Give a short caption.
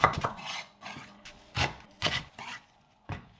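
A kitchen knife dicing carrots on a wooden chopping board: a run of quick, sharp knocks.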